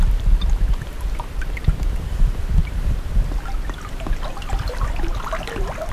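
Lake water lapping and trickling, with small drips and gurgles that grow busier in the last couple of seconds, over a steady low rumble.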